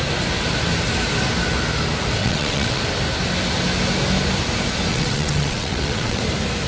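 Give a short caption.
Steady low rumble of city street traffic: cars running past on the road.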